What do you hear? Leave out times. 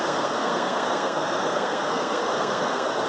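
Shallow rocky stream rushing over and between boulders in small rapids: a steady, unbroken rush of water.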